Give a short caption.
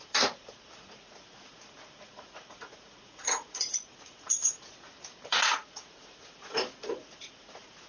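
Scattered metal clanks and knocks as guards and fittings are handled and lifted off a Robland X-31 combination woodworking machine. They come at irregular intervals.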